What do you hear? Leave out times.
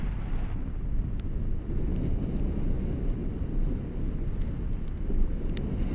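Wind rushing over an action camera's microphone in paraglider flight: a steady, loud low rumble of buffeting airflow.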